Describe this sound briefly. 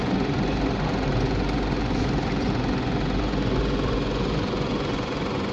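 ISA T3000 transformer test set running, giving a steady, even electrical hum with a whir over it.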